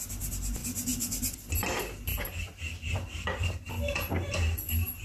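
Wooden rolling pin rolling out a stuffed paratha on a bamboo board: faint knocks and rubbing. The knocks start about one and a half seconds in, the loudest of them first.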